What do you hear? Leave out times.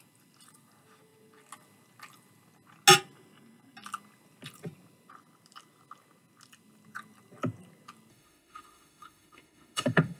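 Close-miked chewing and mouth sounds from someone eating chicken curry and rice. About a dozen sharp clicks and clinks come at irregular intervals, from a metal spoon scooping against a ceramic plate.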